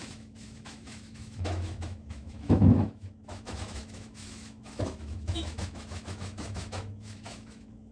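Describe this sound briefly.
A broom sweeping a tiled floor in quick, scratchy strokes.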